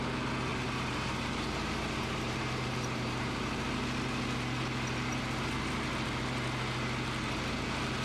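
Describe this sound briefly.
Freshly rebuilt Kohler Command CH23 23 hp air-cooled V-twin engine on a Cub Cadet riding mower running steadily on its first start after the rebuild.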